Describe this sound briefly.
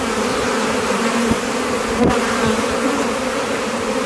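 Swarm of honey bees from a queenless laying-worker colony buzzing in a steady, wavering hum as they are shaken off their frames and take to the air.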